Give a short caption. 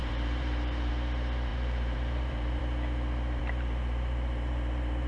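Aerial boom lift's engine running with a steady low hum that does not change in pitch.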